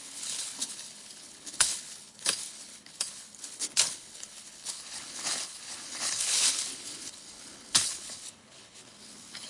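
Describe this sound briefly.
Heather stems and brush being cut and broken: sharp snaps and cracks at irregular intervals, among the rustle of branches and leaves pushed aside.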